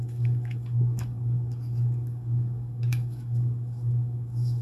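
Small clicks and taps of a hot sauce bottle and its cap being handled and shaken out. A steady low hum that swells and fades about twice a second runs underneath.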